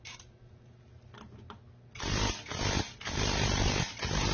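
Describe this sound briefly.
Cordless impact wrench running in bursts at a scooter's wheel hub.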